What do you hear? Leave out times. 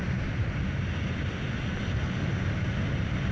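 Wind rushing over the microphone with tyre and road noise from a Volta BCN Sport electric motorcycle riding at speed, with no engine note.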